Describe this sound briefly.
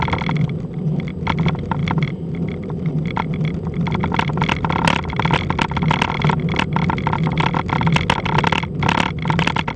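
A motor vehicle engine running steadily, with a constant rattle of irregular clicks and knocks over it.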